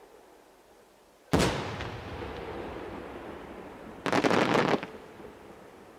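Aerial firework shells bursting: one loud bang about one and a half seconds in that echoes and fades slowly, then a quick cluster of sharp cracks about four and a half seconds in.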